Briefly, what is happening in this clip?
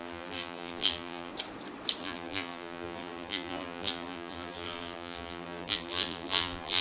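Close-miked mouth sounds of a person eating chicken and rice: irregular wet clicks, smacks and small crunches of chewing and biting, coming in clusters, over a steady faint hum.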